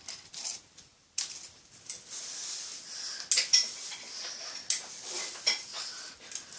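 Hands working through long hair close to the microphone: soft rustling and brushing swishes with a few light clicks and knocks, irregular.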